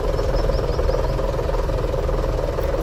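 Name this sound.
voices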